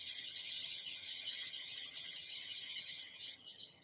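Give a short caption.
Handheld fiber laser welder welding aluminum.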